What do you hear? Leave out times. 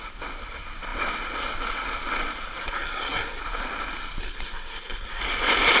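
Snowboard edges scraping and hissing over packed snow while riding downhill, with wind buffeting the microphone as a steady low rumble.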